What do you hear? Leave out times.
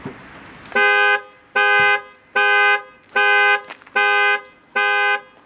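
Skoda Karoq's factory car alarm sounding through the car's own horn, set off by a door opened from the inside.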